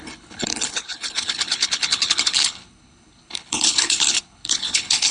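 Lovebird playing with plastic toy balls that hold bells: rapid rattling clicks in three bursts, a long one and then two shorter, louder ones near the end.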